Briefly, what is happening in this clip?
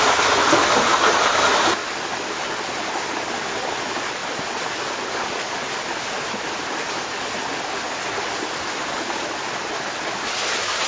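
Steady rush of flowing water from a stream.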